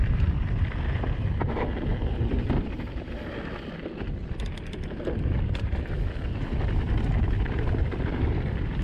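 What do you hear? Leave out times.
Mountain bike running fast down a dirt singletrack: wind buffeting the action camera's microphone over a steady rumble of tyres on dirt. Scattered clicks and knocks come from the bike rattling over bumps.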